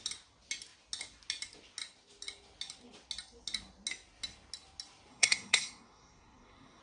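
A metal fork scraping and tapping against a glass container as fruit pulp is scraped out, making quick repeated clinks about three a second. The loudest knocks come about five seconds in, then they stop, and a soft thump follows near the end.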